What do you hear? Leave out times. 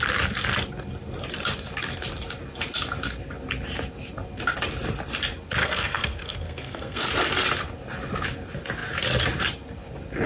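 Rustling and crinkling of small cosmetic items and their packaging being handled and packed into a small fabric pouch, with scattered light clicks and taps at irregular moments.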